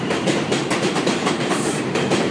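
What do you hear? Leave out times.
An R142 subway train pulls out along elevated tracks.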